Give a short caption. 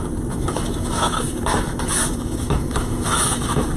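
Ribbon being handled and twisted into a bow.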